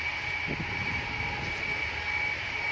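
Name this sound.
jet engine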